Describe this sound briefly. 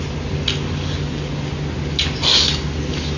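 Fingers mixing rice on a wooden board while eating by hand: scattered soft clicks and moist rustles.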